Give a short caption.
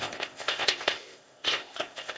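White plastic corner pieces and steel bars of a computer tower stand clicking, clattering and scraping as they are fitted together by hand.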